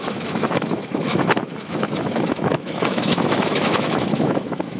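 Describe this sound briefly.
Open off-road vehicle driving fast over a bumpy dirt track: engine and tyre noise with frequent knocks and rattles from the jolts, and wind buffeting the microphone.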